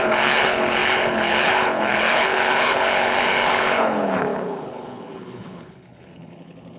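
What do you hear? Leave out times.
Dodge Challenger R/T's 5.7-litre HEMI V8 held at high revs during a burnout.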